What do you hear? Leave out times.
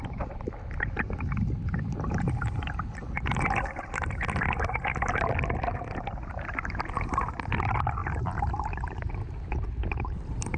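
Shallow rocky stream heard with the microphone underwater: a muffled, steady rushing and gurgling of flowing water, dotted with many small clicks and ticks.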